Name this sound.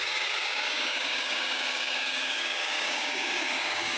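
power tool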